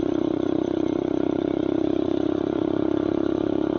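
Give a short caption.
Engine drone and road noise from a moving vehicle.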